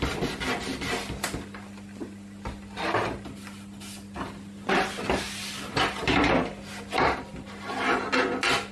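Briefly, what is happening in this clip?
Cloth rubbing and wiping over a plastic computer case, with the case shifted and knocked on the bench.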